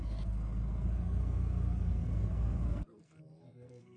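Safari jeep's engine running with a loud low rumble, which cuts off suddenly about three seconds in, leaving quiet with low voices.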